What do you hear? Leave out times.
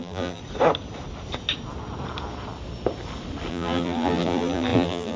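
Scattered metallic clicks and knocks with some scraping, as a 2020 KTM EXC-F's fork tube is slid back up through the triple clamps.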